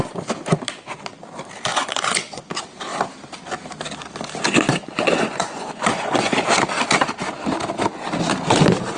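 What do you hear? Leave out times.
Clear plastic tray and cardboard box of a model airliner being handled and opened: irregular crinkling and rustling of plastic, broken by many sharp clicks and taps.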